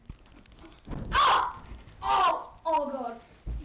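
A young girl's voice shrieking and squealing in short outbursts without words, loudest about a second in, followed by a low thud near the end.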